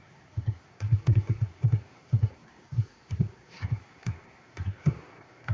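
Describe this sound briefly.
Typing on a computer keyboard.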